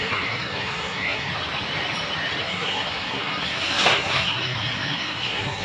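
Steady outdoor background noise: a low rumble under an even hiss, with a few faint, high bird chirps and a brief louder crackle about three and a half seconds in.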